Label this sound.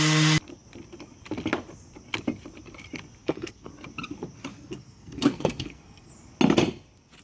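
orbital sander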